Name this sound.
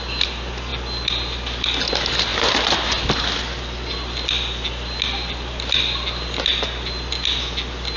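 glue gun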